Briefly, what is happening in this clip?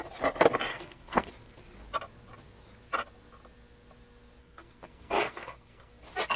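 The metal case of an HP 8447B amplifier being taken apart with a screwdriver: irregular clicks, knocks and small metallic rattles of screws and sheet-metal panels, with stretches of scraping as the panels are handled.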